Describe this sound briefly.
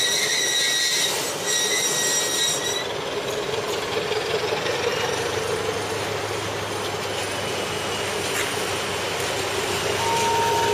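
SM42 diesel-electric locomotive pulling a train of old passenger carriages past.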